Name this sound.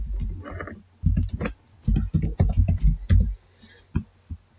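computer keyboard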